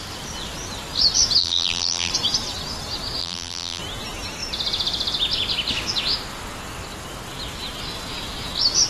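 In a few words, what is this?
songbird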